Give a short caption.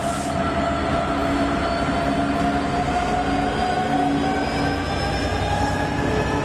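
DB Cargo Class 66 diesel-electric freight locomotive, its two-stroke V12 diesel running, passing close by with a long train of container wagons.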